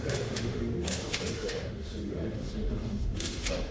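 Press photographers' camera shutters clicking several times, two in quick succession near the end, over a low murmur of voices in the room.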